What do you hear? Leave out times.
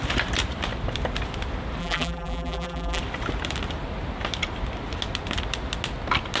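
Open wood campfire crackling.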